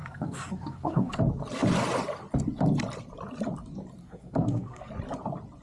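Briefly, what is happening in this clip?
Lake water splashing and slapping against the side of a boat's hull: irregular knocks and splashes.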